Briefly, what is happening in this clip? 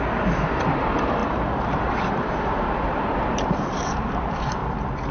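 Chewing and biting into crispy breaded chicken fries, with a few short crunchy clicks, over a steady background rush.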